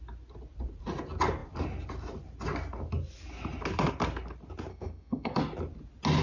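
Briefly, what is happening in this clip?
Plastic switch cover plate being fitted over a toggle switch and screwed on with a screwdriver: scattered small clicks, scrapes and taps.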